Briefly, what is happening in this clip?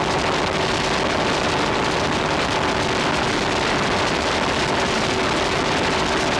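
Open motorboat's exposed inboard engine running at a steady speed while under way, a constant engine note under a loud, even rush of wind and water.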